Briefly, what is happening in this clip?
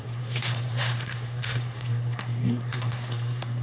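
Paper banknotes and the clear vinyl pocket of a budget binder being handled.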